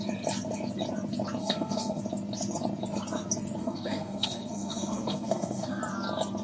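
Aquarium water bubbling and dripping with many small irregular clicks over a steady low electric hum, typical of a running air pump or filter. It starts abruptly just after the start.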